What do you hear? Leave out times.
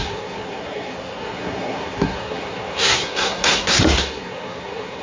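Short, sharp knocks and brief bursts from a cordless screw gun driving screws through a 3-inch PVC pipe holder into the underside of a wooden cabinet, with the plastic knocking against the wood. They come in three short clusters.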